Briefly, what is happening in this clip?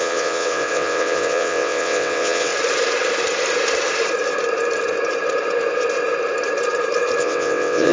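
Maxwell Hemmens Max 11 model steam engine and its boiler running on low steam pressure (about 30 psi): a steady hiss of live steam, with several sustained tones and rapid fine ticking throughout.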